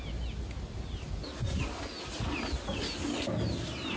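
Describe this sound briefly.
Chickens peeping and clucking: a run of many short, high, falling peeps.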